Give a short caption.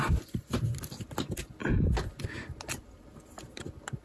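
Irregular small clicks, taps and scrapes of hands and tools working at the plastic casing of a DJI Pocket 2 gimbal camera, trying to pry it open for a battery change. There are a few sharp clicks among softer scraping and handling noise.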